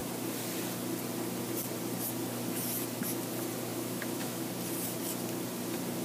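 A dry-erase marker writing on a white board: faint, short scratchy strokes, several of them spread through, over a low steady hum.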